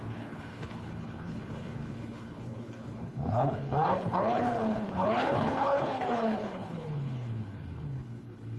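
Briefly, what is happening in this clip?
BMW M5 E60's naturally aspirated 5.0-litre S85 V10 idling, blipped into sharp free revs that rise and fall quickly.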